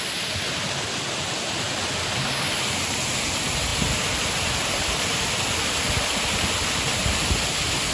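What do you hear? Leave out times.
Creek water rushing steadily down a stone-faced spillway into the stream, a loud, even rush.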